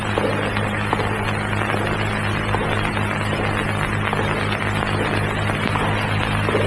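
Steady low mains-type hum with faint hiss and a few scattered soft clicks, one slightly louder about five and a half seconds in: the background noise of an old film soundtrack during a quiet passage.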